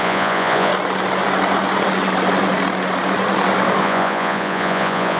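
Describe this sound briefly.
Helicopter hovering overhead: a steady rotor and engine drone with a low, even hum beneath it.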